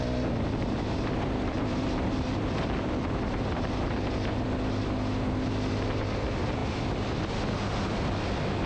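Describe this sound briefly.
Small two-wheeler engine running under way.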